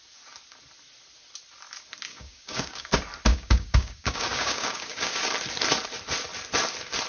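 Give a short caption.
Crackers being crushed by hand inside a zipper-lock plastic bag.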